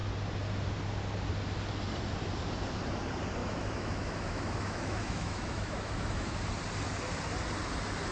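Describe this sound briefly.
Steady rushing of a mountain river.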